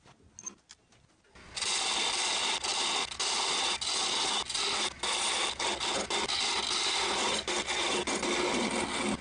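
A hand-held turning tool cutting into a spinning catalpa wood blank on a lathe: a loud, steady scraping hiss of shavings that starts about two seconds in, broken by many brief dips as the tool eases off the wood.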